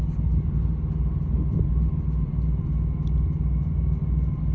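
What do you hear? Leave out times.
Semi truck's diesel engine idling steadily.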